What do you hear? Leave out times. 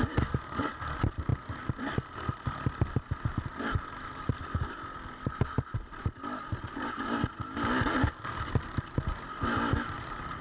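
Off-road dirt bike engine revving up and easing off again and again as the throttle is worked, with constant knocks and rattles from the bike bouncing over rough ground.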